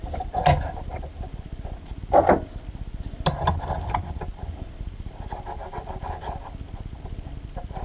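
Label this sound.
band saw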